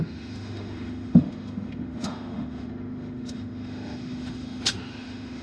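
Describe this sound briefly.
Scattered knocks and clicks of hand tools and timber being handled at the hull's wooden frames, over a steady low mechanical hum.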